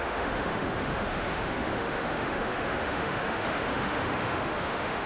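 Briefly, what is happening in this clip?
Ocean surf breaking and whitewater washing up the beach.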